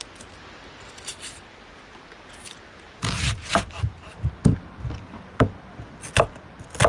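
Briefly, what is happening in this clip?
Knife chopping food on a cutting board in steady, regular strokes.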